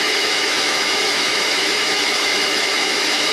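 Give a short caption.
Bucket-top wet/dry vacuum running steadily, sucking out a one-inch steam-boiler condensate line through its hose.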